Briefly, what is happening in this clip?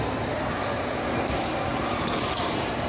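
Basketball game in a gym: the ball bouncing on the court, with short sharp high sounds scattered through and a steady background of voices.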